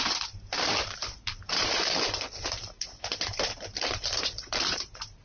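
Plastic crisp packet crinkling and rustling in irregular bursts as a hand rummages through it for a particular crisp.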